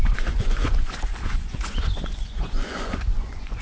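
Footsteps of a hiker walking a forest path through ferns and undergrowth: an irregular run of crunches and rustles from the ground and plants brushing against the legs, over a low rumble on the microphone.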